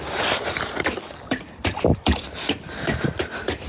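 Small knife blade stabbing down at clear ice: an irregular series of sharp ticking strikes, about two to three a second, chipping the surface.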